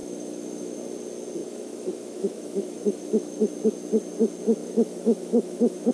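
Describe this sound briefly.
Great horned owls calling.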